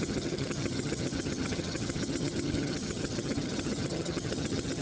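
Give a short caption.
Reading Standard board-track racer's V-twin engine running on its stand through open exhaust stubs, with a rapid, even firing pulse.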